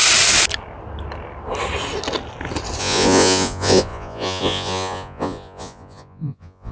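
Rack of lamb sizzling loudly in a hot pan, cut off abruptly about half a second in. Then a person biting into and chewing roasted lamb rib meat, in several uneven spells of crunching and chewing.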